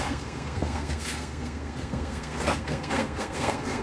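Large sheet of brown corrugated cardboard being handled and folded, with its surfaces rubbing and scraping and a few soft knocks.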